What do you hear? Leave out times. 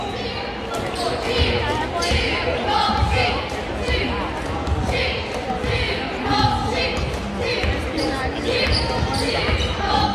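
Basketball bouncing on a hardwood gym floor, repeated dribbles under steady spectator chatter.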